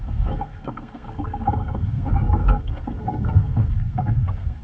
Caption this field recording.
some pipe dipped in water. contact microphones